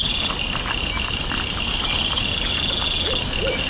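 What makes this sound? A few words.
insects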